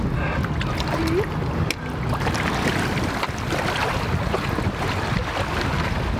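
Wind buffeting the microphone over water splashing and lapping around legs wading in the shallows, with a few short sharp knocks.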